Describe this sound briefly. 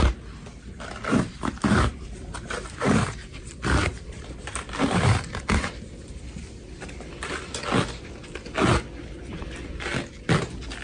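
Elastic compression bandage being unrolled, pulled taut and wound around a leg, giving short crackling sounds at irregular intervals.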